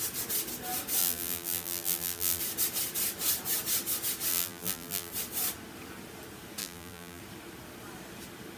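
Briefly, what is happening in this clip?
Stiff bristle brush scrubbing acrylic paint onto a stretched canvas in quick back-and-forth strokes, in two spells with a pause between, and a couple of sharp knocks against the canvas.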